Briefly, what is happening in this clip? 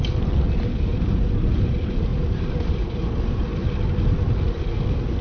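Wind buffeting a chest-mounted GoPro's microphone while riding a road bike: a steady low rumble, with a few sharp clicks scattered through it.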